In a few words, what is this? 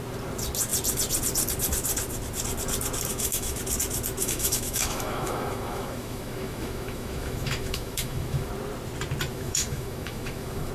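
sanding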